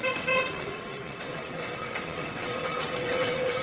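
Horn of Manx Electric Railway locomotive No. 34 giving two short toots, then its diesel engine running with a steady hum that grows louder as the locomotive approaches.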